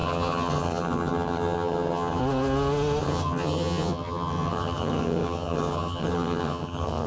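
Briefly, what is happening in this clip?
KTM 125 EXC two-stroke enduro motorcycle engine revving hard, its pitch rising and falling again and again through throttle and gear changes on a dirt trail.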